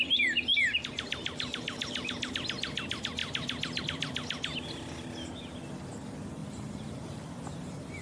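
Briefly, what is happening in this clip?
Birdsong chirping in repeated quick falling notes.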